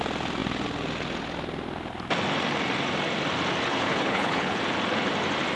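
CH-53 heavy-lift helicopter's rotors and turbine engines running close by, a loud steady din with a fast rotor beat. It gets suddenly louder and brighter a little over two seconds in.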